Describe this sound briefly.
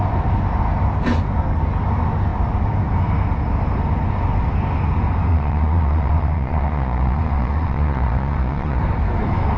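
Steady running noise heard inside a moving electric commuter train on the Bangkok Airport Rail Link: a low rumble from the wheels and running gear with a faint steady whine.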